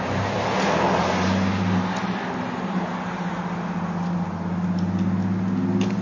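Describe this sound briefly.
Road traffic: a motor vehicle's engine running with a steady low hum.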